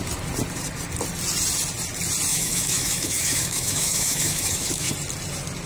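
Clear plastic bag crinkling and rustling as a new motorcycle crankshaft is handled and unwrapped in its cardboard box, over a steady low hum.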